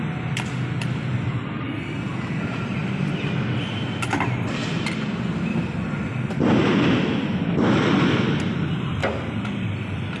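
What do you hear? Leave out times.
Workshop clatter of steel hand tools on a rubber conveyor belt during splicing.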